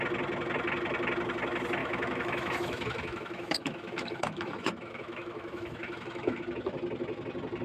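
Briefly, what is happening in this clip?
An engine running steadily at a constant pitch.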